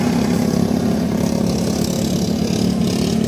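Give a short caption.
Racing lawn mower engines running at speed: a steady engine drone that rises and falls slightly in pitch.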